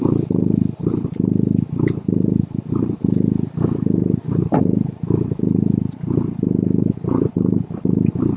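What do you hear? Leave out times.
A nursing mother cat purring in a steady rhythm of in-and-out breaths.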